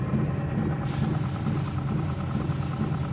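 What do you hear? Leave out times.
KBA Rapida 74 four-colour sheetfed offset printing press with coating unit, running steadily. It gives a loud, even mechanical drone with a constant low hum.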